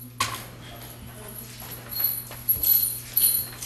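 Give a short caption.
Courtroom room noise over a steady electrical hum.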